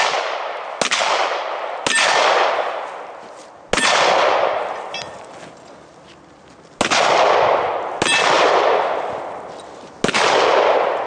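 Nine pistol shots, fired in strings of one to three about a second apart with longer pauses between strings, each trailing off in a long fading echo.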